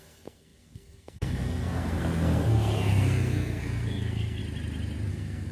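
Motor vehicle engine rumbling as it passes on a road, starting abruptly about a second in and running on at a fairly steady level.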